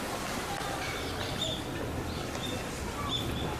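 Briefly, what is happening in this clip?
Small birds chirping in short, scattered calls over a low steady rumble.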